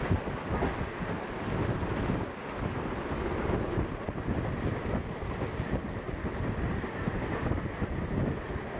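Passenger train running at speed, heard at an open coach window: a steady, loud rumble and clatter of wheels on rail, thrown back by a long rake of open goods wagons passing close alongside on the next track.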